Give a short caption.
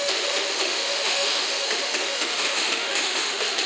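A freight train of container wagons behind an EF210 electric locomotive rolling past close by: a steady loud rumble of steel wheels on rail with rapid clickety-clack over the rail joints.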